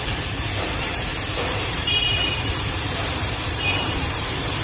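A pan of curry simmering uncovered on the stove: a steady, low cooking hiss. A few faint, short, high tones sound about two and four seconds in.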